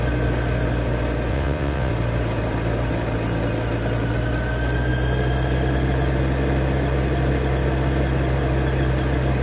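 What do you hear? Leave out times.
Kawasaki Z900's inline-four engine running at a steady, unchanging speed. Fainter tones rise and fall slowly above it.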